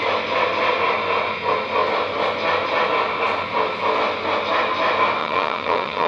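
Model freight cars rolling along layout track: a steady rolling noise of the wheels on the rails, with light irregular clicks.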